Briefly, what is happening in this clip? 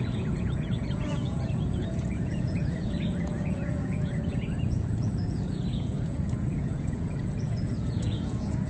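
Outdoor natural ambience.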